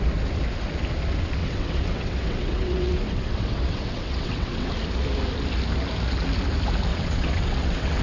El Barri Gòtic, Barcelona, Barcelona, España - Fountain at Plaça de la Mercè
Water recording made during World Listening Day.
Barcelona, Spain, 18 July 2015